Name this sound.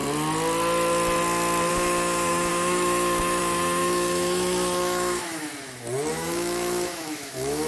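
brush cutter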